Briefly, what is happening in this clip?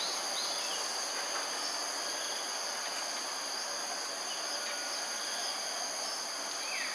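Steady insect chorus, a continuous high-pitched drone on several pitches at once, over a constant hiss of background noise.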